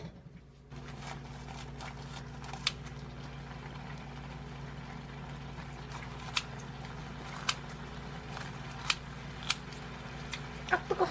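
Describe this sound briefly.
Kimchi broth simmering in a frying pan, with metal tongs clicking against the pan as breaded pork cutlet slices are laid in, over a steady low hum.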